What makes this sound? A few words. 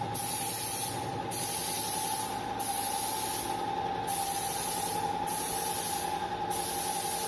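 spray gun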